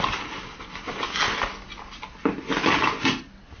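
Cloth dust bag rustling as it is handled and turned between the hands: a run of soft fabric rustles, with a few sharper, louder rustles about two and a half seconds in.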